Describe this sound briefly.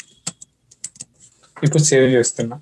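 Computer keyboard being typed on.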